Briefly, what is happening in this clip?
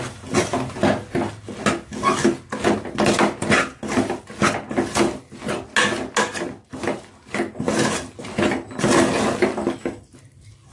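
Metal spoon stirring and scraping against the sides and bottom of a large aluminium pot, working spice powders into a thick tomato-and-vegetable mixture: quick, repeated scrapes and clinks.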